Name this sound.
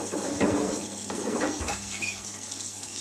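washing machine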